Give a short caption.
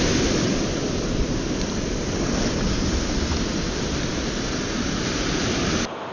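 Shore-dump waves breaking and washing up a sand beach in a steady rush of surf noise.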